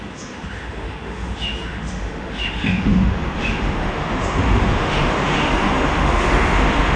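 Small birds chirping in short repeated calls, over a rush of noise that swells and grows louder from about three seconds in.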